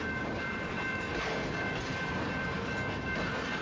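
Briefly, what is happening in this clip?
Loaded freight cars (covered hoppers and a flatcar) rolling past on the rails, a steady rumble and rattle of wheels and cars, with a steady high-pitched squeal over it.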